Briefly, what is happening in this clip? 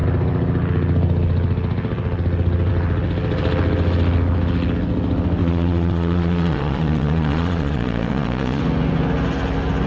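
Helicopter flying circles overhead: a continuous rotor beat and engine drone.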